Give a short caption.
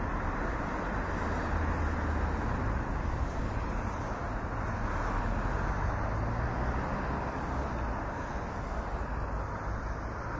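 City road traffic: a steady, continuous hum of many vehicles, strongest in the low end, with no single car standing out.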